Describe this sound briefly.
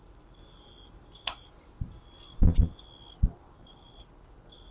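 Short snips and knocks from bitter gourds being cut by hand off the vine.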